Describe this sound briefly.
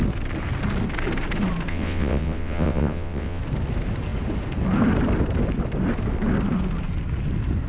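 Wind buffeting the microphone and the rumble of a mountain bike rolling fast down a dirt trail, steady and loud.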